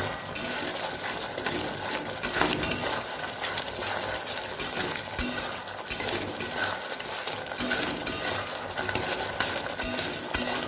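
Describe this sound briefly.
Flat metal spatula stirring and scraping a watery tomato-and-spice masala in a metal kadai, with repeated scrapes over a steady sizzle. The masala is being cooked down (kosha) with a little water added to keep it from sticking to the pan.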